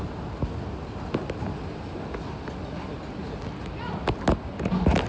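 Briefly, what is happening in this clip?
Underground train station ambience: a steady background hum with faint distant voices.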